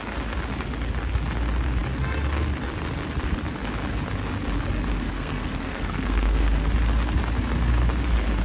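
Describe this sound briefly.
Steady rain falling.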